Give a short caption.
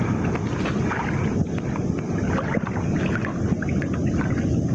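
Fast floodwater rushing and sloshing around a person wading chest-deep in it, a loud steady noise.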